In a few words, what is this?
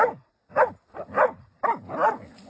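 dog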